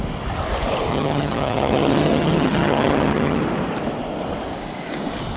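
Baltic Sea surf washing onto the shore, swelling to a peak about two seconds in, with wind buffeting the microphone.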